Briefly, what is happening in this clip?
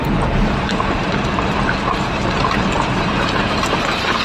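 Angora goats' hooves clicking and knocking irregularly on hard ground, many sharp clicks at uneven intervals over a steady low background noise.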